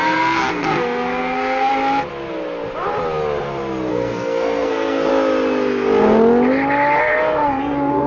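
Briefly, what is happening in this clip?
Audi R8 GT's V10 engine through a Kline titanium race exhaust, revving hard under acceleration. Its note climbs in pitch and drops back several times.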